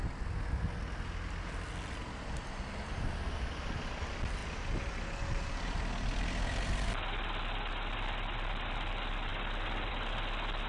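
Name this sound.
truck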